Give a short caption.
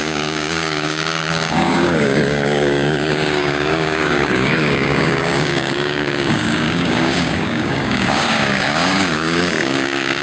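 Motocross bike engines revving hard as riders race around the dirt track, the pitch rising and falling with throttle and gear changes, at times several bikes at once.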